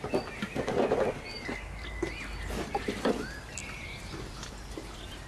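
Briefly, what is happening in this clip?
Small birds chirping steadily.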